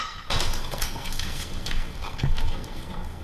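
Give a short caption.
A dog eating pieces of meat off ceramic plates: wet chewing and licking, with the plates clinking and scraping on a hardwood floor.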